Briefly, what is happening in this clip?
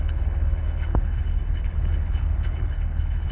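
Light, uneven clicks and rustling as a gloved hand works at a plug on a van's manual gearbox casing, over a steady low rumble.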